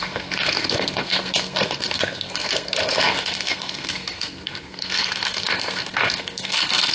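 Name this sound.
chip pouch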